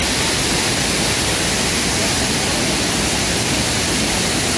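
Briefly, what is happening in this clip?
Steady rushing of fast-flowing creek water.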